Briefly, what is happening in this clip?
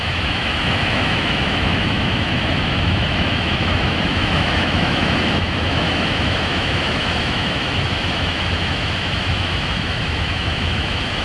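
Ocean surf breaking and washing up the beach as a steady rushing of white water.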